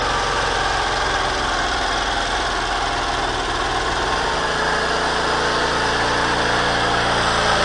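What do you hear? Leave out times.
Small engine of a homemade mini tractor running steadily while driving a rotary snowblower.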